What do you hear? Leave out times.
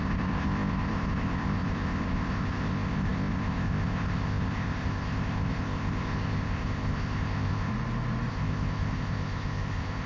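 Class 170 Turbostar diesel multiple unit standing at a platform with its engines idling, a steady low hum.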